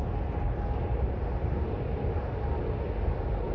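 Steady low rumbling ambience with a faint steady hum.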